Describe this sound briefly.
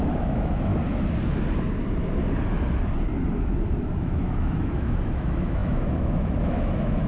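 Mount Bromo's active crater venting gas: a loud, steady rumble like a jet plane starting up.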